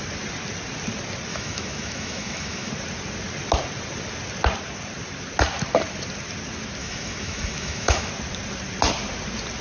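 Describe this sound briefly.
Firewood being chopped with a hatchet or axe.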